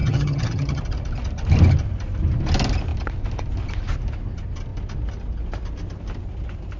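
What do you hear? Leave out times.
Double-decker bus driving through town, heard from inside.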